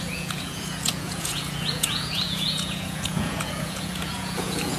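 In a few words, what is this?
animal calls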